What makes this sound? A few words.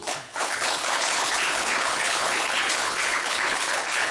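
applause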